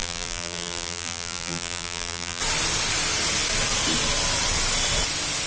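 Strips of wheat-flour dough deep-frying in hot oil: a steady sizzling hiss.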